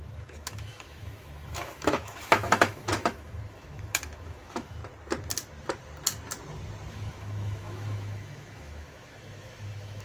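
A quick run of sharp clicks and taps from multimeter test probes and hands working on a washing-machine circuit board. They are densest about one and a half to three seconds in, then scattered until about six seconds in, over a low hum.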